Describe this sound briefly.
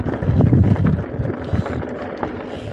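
Mountain bike riding fast down a dirt and rock forest trail: tyres rolling over stones and roots with irregular knocks and rattles from the bike at each bump, over steady wind rush on the microphone.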